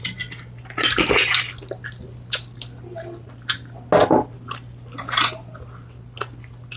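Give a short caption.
Close-miked eating of grilled pork belly (samgyupsal): bouts of chewing and crunching bites, with scattered sharp clicks of metal chopsticks. A faint steady hum runs underneath.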